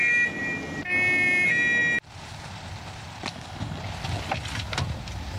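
Police car's two-tone siren sounding, alternating between a high and a low note, then cut off abruptly a little over one and a half seconds in. What follows is a much quieter stretch with a few faint clicks.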